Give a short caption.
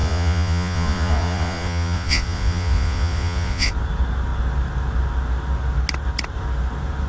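Computer mouse clicking.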